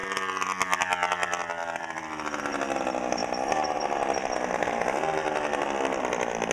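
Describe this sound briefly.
Derbi Senda DRD 50 SM's 50 cc two-stroke single-cylinder engine running with no exhaust fitted, revving up and down as the bike rides. Its pitch rises and falls repeatedly.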